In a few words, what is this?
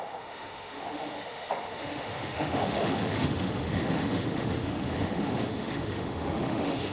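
train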